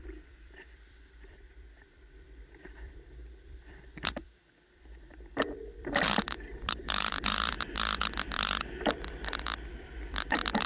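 Rumbling, scraping noise on the camera's microphone, from the camera riding on a wire birdcage as it is carried. A low rumble runs throughout, with a single sharp click; from about five and a half seconds in, dense irregular loud bursts of scraping noise take over until shortly before the end.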